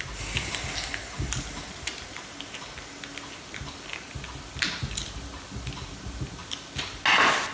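Small clicks and taps of hands working a plastic gas utility lighter, then near the end one louder clatter that fades over about half a second, as a small screwdriver is set down on a wooden table.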